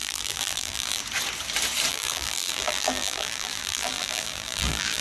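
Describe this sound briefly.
Thin polythene grafting strip crinkling and rustling in the hands as it is wrapped around a mango graft.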